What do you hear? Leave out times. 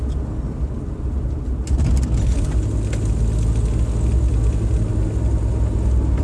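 Car engine running and tyre rumble, heard from inside the cabin while driving.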